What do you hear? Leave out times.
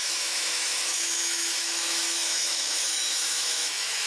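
Angle grinder with a thin cut-off wheel cutting into a steel suspension control arm. The grinding is continuous.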